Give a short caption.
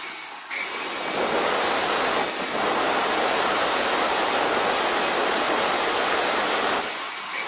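Angle grinder with a diamond stone-cutting disc grinding into the edge of a granite countertop's sink cutout, running with a dense, loud cutting noise.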